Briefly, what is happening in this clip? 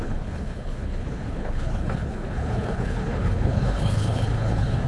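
Bangkok canal taxi boat's diesel engine running at cruising speed, a loud steady drone, with water rushing past the hull and wind buffeting the microphone.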